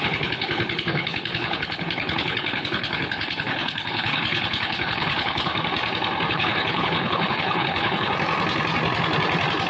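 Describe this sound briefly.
Single-cylinder diesel engine of a two-wheel walking tractor (power tiller) running steadily under load as the tractor pulls through deep mud, with a fast, even chugging.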